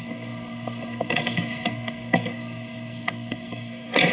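A plastic pump shroud on a pressure washer being pried at with a tool: small clicks and creaks, then one loud sharp crack about four seconds in as it pops off.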